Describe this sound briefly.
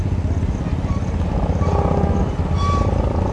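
ALCO diesel locomotive's engine running as the train approaches, a low rumble growing steadily louder.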